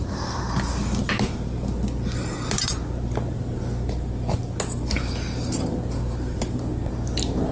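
Scattered clicks and knocks of a camera being handled and repositioned: a single sharp click, a quick rattle of several near the middle, then a few more spaced clicks, over a low steady hum.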